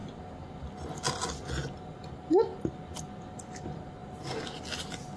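Chef's knife cutting through crisp bok choy stalks on a cutting board: a few scattered soft crunching cuts and light knocks. The loudest sound is one short rising squeak about two and a half seconds in.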